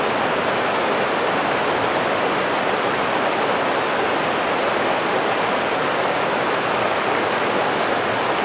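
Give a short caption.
A steady rushing noise that holds at one level, with no bell strokes, tones or passing train in it.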